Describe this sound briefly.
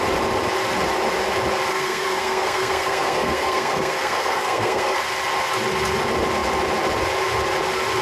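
Cummins Big Cam diesel engine of a 250 kVA generator set running steadily at a constant pitch.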